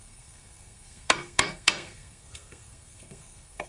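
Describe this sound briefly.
Wooden mallet striking a chisel to split out the waste blocks between saw cuts in an ash spoon blank held in a vise.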